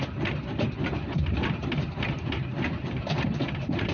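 A queenfish thrashing in a wooden boat's fish hold, its body knocking irregularly against the planks, over a boat engine running steadily.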